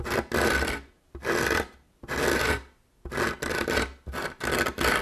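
Fingernails scratching, in a series of about nine short rasping scrapes with brief silent pauses between them, the first scrape the loudest.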